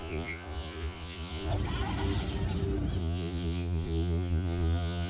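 Birds chirping, with a dove cooing in repeated low notes from about halfway through, over a low steady rumble.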